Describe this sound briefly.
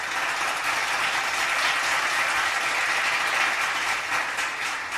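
Applause.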